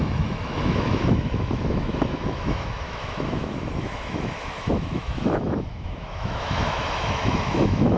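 Airbus A350-900's Rolls-Royce Trent XWB turbofan engines running at low power as the airliner taxis: a steady rumble with a faint whine that fades out about two-thirds of the way through.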